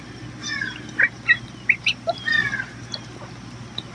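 Young mallard ducklings peeping: many short, high, falling whistled calls from several birds, coming in quick irregular succession.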